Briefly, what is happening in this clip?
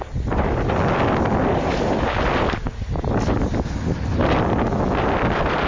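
Heavy wind buffeting a helmet-mounted GoPro's microphone on a fast mountain-bike descent of a dirt and gravel trail, with tyre noise and frequent knocks and rattles from the bike over bumps.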